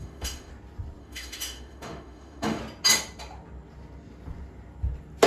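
Dishes and kitchen utensils clinking and clattering as they are handled and set down, a string of separate sharp knocks, the loudest near the end.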